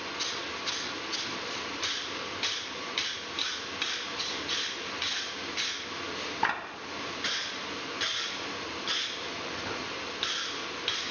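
Hand hammer blows on hot steel, driving a drift through the hardy hole of a striking-anvil block, about two strikes a second with a brief pause near the middle.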